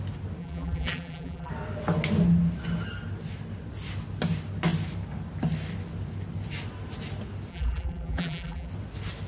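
Wooden chopsticks tossing pieces of meat in a dry spice powder on a plate: irregular clicks of the chopsticks against the plate and each other, with soft shuffling, over a steady low hum. A short voice-like sound about two seconds in is the loudest moment.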